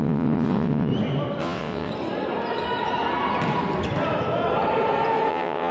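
A volleyball bouncing a few times on the court floor as a few sharp knocks, heard over the murmur and voices of spectators in a large sports hall.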